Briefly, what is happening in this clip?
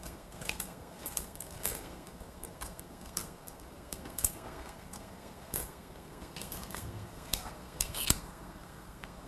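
Hair-cutting scissors snipping through wet hair, with a comb drawn through it in between: irregular short crisp snips and clicks.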